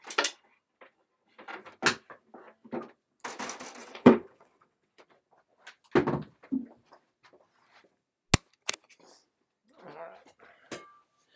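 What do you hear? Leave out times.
Handling noise from a person moving about and setting down and picking up an acoustic guitar while plugging in a power cable: irregular knocks, rustles and clicks.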